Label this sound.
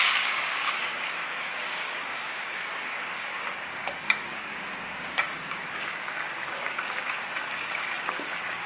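frying food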